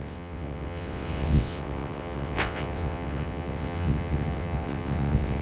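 Wind buffeting the microphone: a steady low rumble, with a couple of faint clicks about two and a half seconds in.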